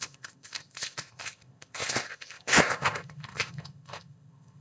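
Cardboard trading cards being flicked and slid past one another in the hands: a quick run of crisp clicks and rustles, with one sharper knock about three seconds in, dying down after about four seconds.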